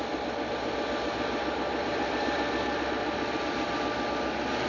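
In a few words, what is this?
diesel locomotive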